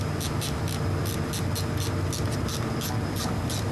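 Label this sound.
ratchet wrench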